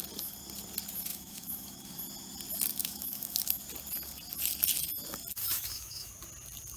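Night insects keeping up a steady, thin, high chorus, with scattered rustles and crackles of dry leaves and twigs from movement through the leaf litter and a few sharp clicks.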